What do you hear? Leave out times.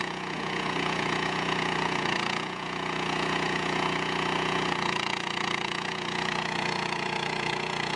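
Engine of an EGN EG360 stand-on tracked mini skid steer running as the machine is driven.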